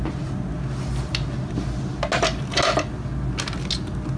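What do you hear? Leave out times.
Red plastic hoverboard shell top being picked up and handled.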